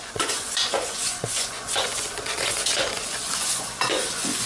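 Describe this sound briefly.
A stainless-steel food-processor jug held upside down and knocked and shaken over a plastic bowl to empty out minced sausage meat and bread: irregular knocks and clinks of metal against plastic.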